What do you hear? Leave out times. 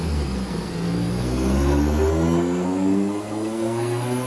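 Honda Civic FN2 Type R's 2.0-litre four-cylinder engine making a rolling-road power run. After a few short rises in revs.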